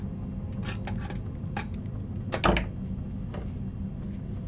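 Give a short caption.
Thin tin-can steel being gripped and bent with pliers and fingers.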